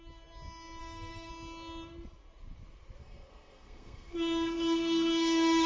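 WAP7 electric locomotive sounding its horn twice as it approaches. The first long blast stops about two seconds in. A louder one starts near the middle and drops in pitch at the end as the locomotive draws level, with the train's rumble rising beneath it.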